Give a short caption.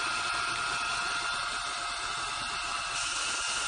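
Small electric motor and gear drive of a radio-controlled crawler crane running.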